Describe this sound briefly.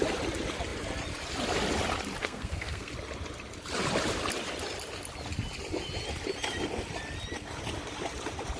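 Water splashing and sloshing as dogs wade and run through shallow seawater, an uneven churning without a steady rhythm.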